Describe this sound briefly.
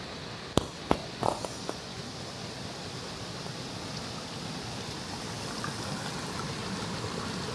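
A river in flood pours over a low concrete weir, making a steady rush of falling water.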